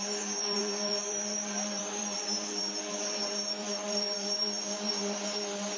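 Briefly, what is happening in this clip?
Engine of a rail work vehicle running steadily.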